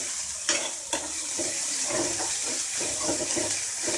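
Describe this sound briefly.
Onions, curry leaves, green chillies and ginger-garlic paste sizzling in hot oil in a stainless steel kadai, with a steel ladle repeatedly scraping and knocking against the pan as they are stirred. The paste is being fried until its raw smell is gone.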